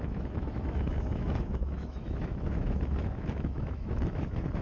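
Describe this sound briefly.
Wind buffeting the microphone of a camera mounted on a racing bicycle at speed: a steady, loud low rumble with a rushing hiss over it, and faint scattered clicks.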